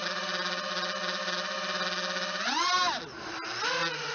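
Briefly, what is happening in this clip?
The brushless motors and propellers of an Eachine Wizard X220 racing quadcopter, whining steadily in flight.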